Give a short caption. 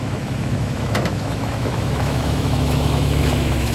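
Vehicle on the move.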